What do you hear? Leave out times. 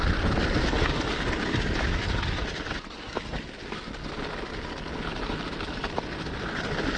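Mountain bike descending a wet dirt trail, recorded on the rider's camera.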